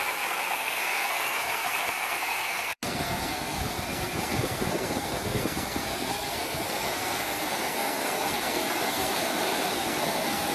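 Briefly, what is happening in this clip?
Sea surf breaking and washing onto a sandy beach: a steady rushing noise.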